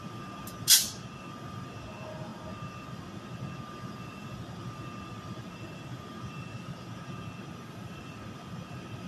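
An ALP-46A electric locomotive standing with its train, its equipment giving a steady hum with a thin, steady high whine. About half a second in comes a short, loud hiss of air.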